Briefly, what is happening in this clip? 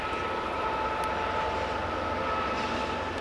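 Class 66 diesel-electric locomotive with its two-stroke V12 diesel engine running under load as it moves slowly through the yard.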